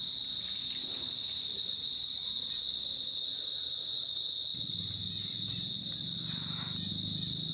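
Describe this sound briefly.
Steady insect chorus: one unbroken, shrill high-pitched drone.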